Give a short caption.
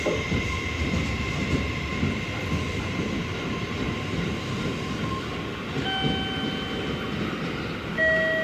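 JR Kyushu 811 series electric commuter train running out along the platform track, a steady rumble of wheels on rail with a faint steady whine.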